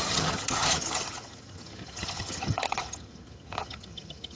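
Rustling and crinkling noise that fades away over the first second or so, followed by a few scattered sharp clicks.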